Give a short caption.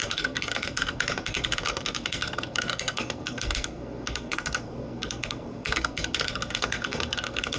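Fast, continuous typing on a Gingham through-hole mechanical keyboard fitted with lubed Gateron Yellow KS3 linear switches, an FR4 plate and Tai-hao ABS keycaps.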